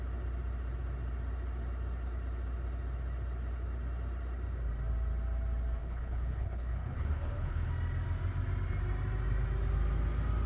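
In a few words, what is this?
bus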